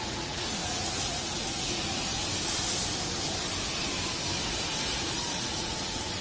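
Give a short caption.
CNC plasma cutter cutting through sheet steel: a steady hiss with a faint tone that wavers slowly in pitch.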